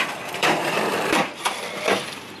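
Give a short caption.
Skateboard clattering on asphalt after a fall: a string of sharp clacks and knocks as the board hits the ground.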